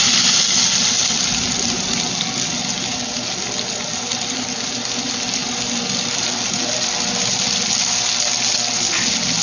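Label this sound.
frying fish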